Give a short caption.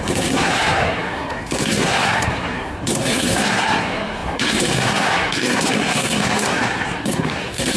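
Sustained automatic gunfire and rifle shots, blank rounds fired during an infantry fire-and-manoeuvre drill, in dense rapid bursts that keep coming in waves.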